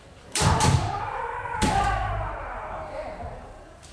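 Kendo sparring in a wooden-floored dojo hall: three sharp strike sounds, about half a second, one second and two seconds in, bamboo shinai cracking on armour together with feet stamping on the wooden floor. Kiai shouts echo through the hall after the hits.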